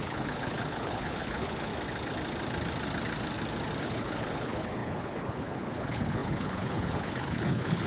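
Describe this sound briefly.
Street traffic: a steady rumble of motor vehicle engines.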